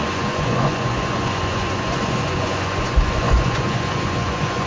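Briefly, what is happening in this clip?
Steady hum of a 3D printer's small hotend cooling fan running while the hotend is hot, with a faint thin whine. A few sharp clicks and taps from handling the hotend break in.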